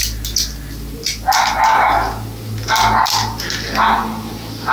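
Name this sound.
dog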